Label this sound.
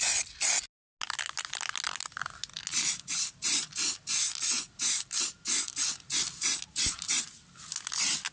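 spray can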